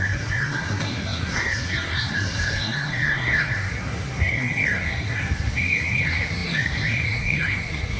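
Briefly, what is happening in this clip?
Birds calling.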